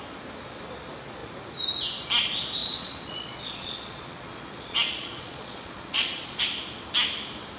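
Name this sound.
dollarbird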